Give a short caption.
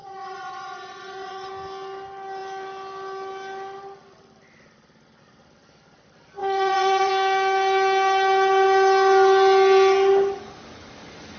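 WAG-7 electric locomotive sounding three long horn blasts as it approaches. The last blast drops slightly in pitch as the engine passes. The steady rumble and clickety-clack of its covered freight wagons rolling by follows.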